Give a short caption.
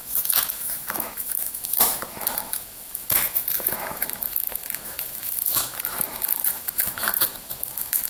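Irregular sharp clicks, snaps and short scrapes of a tool prying and chipping shattered back glass off an iPhone 13, with the plastic film over the glass crinkling.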